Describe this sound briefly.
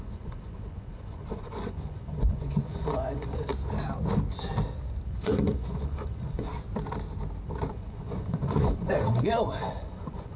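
A half-inch wrench and other metal hand tools clinking, knocking and scraping as a bolt in a VW Beetle's interior is worked loose. The sharp knocks are scattered and there are bursts of rattling.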